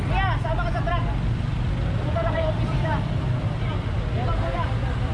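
A diesel dump truck's engine running with a steady low rumble as the truck pulls slowly away up the street, with people talking nearby in short bursts.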